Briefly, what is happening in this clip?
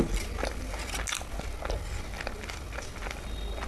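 Close-miked chewing and biting, ASMR-style: irregular wet mouth clicks and crisp crunches, with a steady low hum underneath. The food is roti dipped in daal makhni and raw salad.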